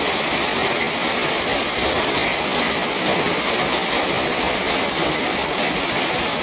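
Steady rain falling on the garden and terrace, an even hiss with a few faint drip ticks.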